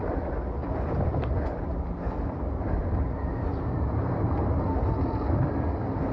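Wind rushing over the microphone and the tyres of a mountain bike with a rigid fork rolling over a dirt and rock trail, with a couple of sharp clicks from the bike about one and a half seconds in.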